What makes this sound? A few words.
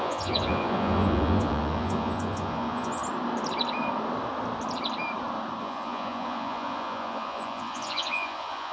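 bird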